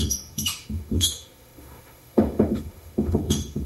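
Dry-erase marker squeaking on a whiteboard in two quick runs of short strokes as letters are written.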